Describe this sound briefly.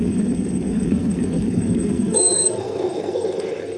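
Stainless-steel electric kettle with a temperature display heating water to the boil with a steady low rumble.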